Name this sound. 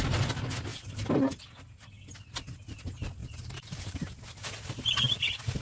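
footsteps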